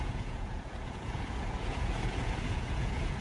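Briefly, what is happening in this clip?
Ford Super Duty pickup truck driving, a steady low mix of engine and tyre noise heard from inside the cab.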